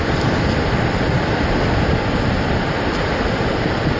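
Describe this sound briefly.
Steady wind noise on the microphone mixed with surf breaking on the beach.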